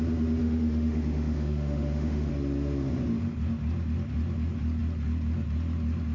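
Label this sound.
motorcycle engine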